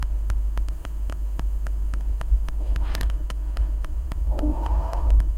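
Steady fast ticking, about four ticks a second, with a brief clatter of plastic Lego pieces about three seconds in.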